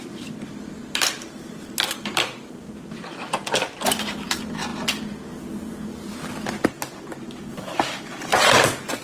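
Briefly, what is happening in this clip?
Scattered light clicks and taps of small objects being handled and set down.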